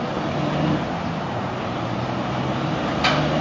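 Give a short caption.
Road traffic at a railroad level crossing: the engines of a car-carrier semi truck and cars running as they move off across the tracks.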